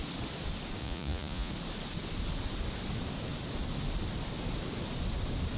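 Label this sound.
river rapids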